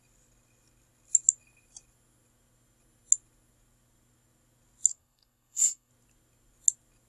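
Computer mouse clicking: about six single sharp clicks at irregular intervals, with one short breathy sound between the last two.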